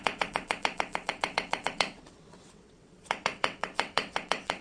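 Kitchen knife rapidly chopping peeled zucchini strips into small dice on a wooden cutting board, about eight sharp knife strikes a second. The chopping pauses for about a second in the middle, then starts again.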